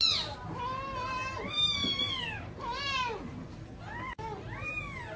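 Kitten mewing repeatedly: a string of high, arching mews, about seven in all, one of them drawn out.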